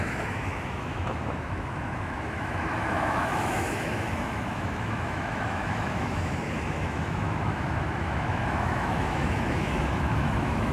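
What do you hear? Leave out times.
Street traffic.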